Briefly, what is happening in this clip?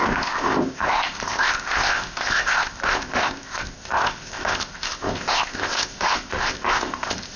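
Slime being squished and kneaded by hand: a fast, irregular run of sticky clicks and pops.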